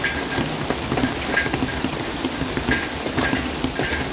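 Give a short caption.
Rain falling steadily, with irregular drips tapping on a hard surface.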